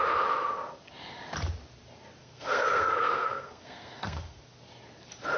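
A woman's forceful breaths out through the mouth during an exercise, three breathy exhales of about a second each, with two short soft thumps between them.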